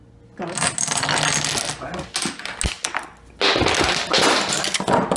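Dominoes toppling one after another in a chain reaction, a fast clatter of small hard clicks that starts about half a second in. It thins out with a single knock just past the middle, then picks up again.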